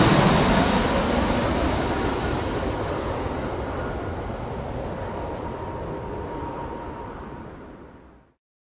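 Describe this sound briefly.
An airplane flying past.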